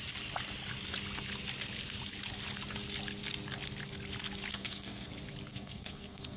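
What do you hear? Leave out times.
A toddler's sandalled footsteps splash lightly through a shallow puddle, as scattered small splashes and taps.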